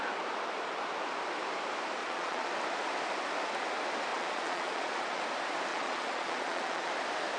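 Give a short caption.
The McKenzie River rushing over shallow rapids: a steady, even wash of water noise.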